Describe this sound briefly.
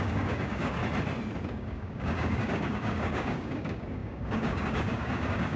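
CSX auto rack freight cars rolling past at close range.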